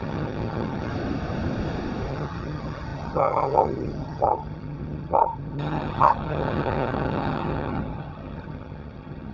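Sea surf breaking steadily with wind on the microphone, and a dog barking a handful of short times in the middle.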